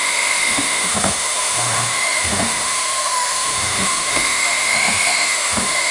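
Electric hand mixer running with a steady high whine, its beaters churning cold butter and icing sugar as egg yolk is added, with occasional short knocks.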